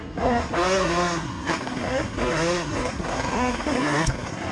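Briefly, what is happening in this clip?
Dirt bike engine revving hard as the rider accelerates and eases off over and over, its pitch climbing in repeated sweeps and dropping back between them.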